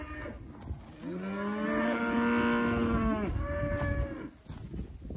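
Cattle mooing: a short moo, then one long moo starting about half a second in, overlapped near its end by a shorter, higher moo.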